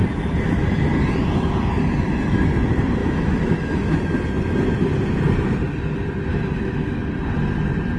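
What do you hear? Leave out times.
Freight train of tank cars and covered hoppers rolling past close by: a steady rumble of steel wheels on the rails, with a faint high-pitched squeal from the wheels.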